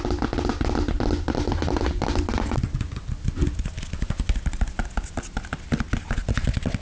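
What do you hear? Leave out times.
Beads of a beaded bracelet clicking and rattling softly against each other close to the microphone.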